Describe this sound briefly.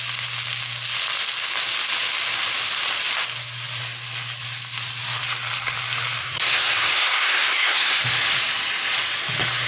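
Food sizzling as it fries in hot oil, a dense steady sizzle with a low hum underneath.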